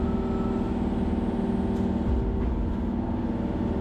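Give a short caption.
Kubota mini excavator's diesel engine running steadily as the boom and bucket work a pine stump out of the ground.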